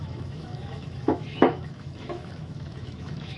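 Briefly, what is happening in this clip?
Kitchenware clinking.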